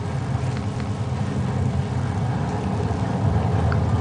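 Steady low background rumble with no speech, the kind of outdoor hum that distant traffic makes.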